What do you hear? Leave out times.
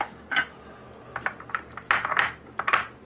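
Loaded brass rifle cartridges clinking as they are lifted out of a plastic loading block and set into the slots of a plastic MTM ammo box: irregular sharp clicks of brass against brass and plastic.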